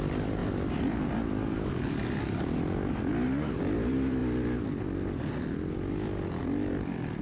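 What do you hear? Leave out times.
Several dirt bike engines running and revving at once, their pitch rising and falling.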